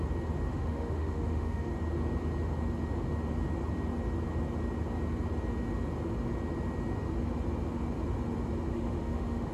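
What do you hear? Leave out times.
Steady cabin noise of a Boeing 737-800 climbing, heard from inside the passenger cabin: its CFM56 turbofans' drone and the rush of air, with a deep rumble and a few steady hums underneath.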